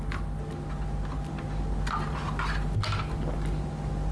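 Light clicks and taps of hard plastic toy parts being handled and pressed onto a Playmobil car body: a couple of clicks near the start, a small cluster about two seconds in and a knock about three seconds in.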